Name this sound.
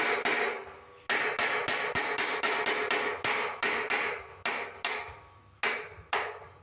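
hammer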